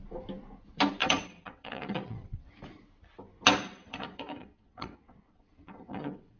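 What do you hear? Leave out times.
Sharp knocks and clatter of a metal hasp and cordless drill being handled against a steel electrical enclosure.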